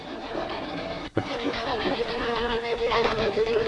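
IBM 1440 data processing machinery in operation, posting bank transactions to a disk pack. It makes a steady hum with a held tone and a fast, even clatter. A brief break and a single knock come about a third of the way in.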